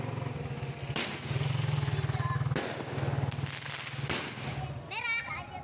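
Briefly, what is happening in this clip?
Aerial fireworks shot one after another and bursting overhead.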